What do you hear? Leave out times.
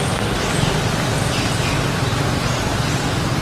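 Steady rain falling on forest leaves.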